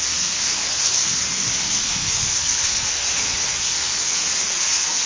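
Heavy rain falling steadily: an even, dense hiss of rain on the ground, plants and balcony, with a low rumble underneath.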